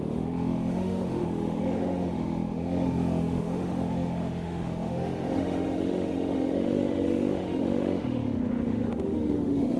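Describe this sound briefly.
ATV engines running under load through deep mud and water, the nearest one's revs rising and falling with the throttle, with mud and water splashing around the wheels.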